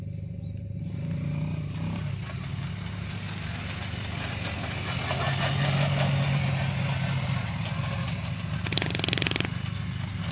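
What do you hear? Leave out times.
Mini bike engine running, its pitch rising and falling as it is ridden.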